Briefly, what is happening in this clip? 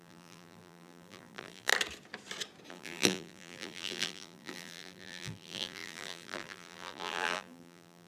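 Rustling and rubbing of a paperboard box and its tissue paper being handled and opened, with scattered sharp little taps and clicks.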